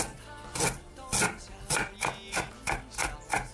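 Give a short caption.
Kitchen knife chopping scallions and ginger on a cutting board.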